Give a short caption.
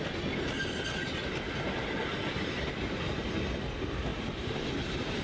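LMS Ivatt Class 2MT 2-6-2T steam tank locomotive No. 41312 passing with a short goods train, the wagon wheels clattering over the rail joints.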